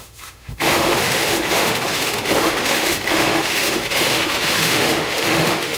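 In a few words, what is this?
cockle shells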